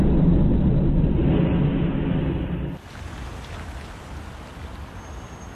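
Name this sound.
explosion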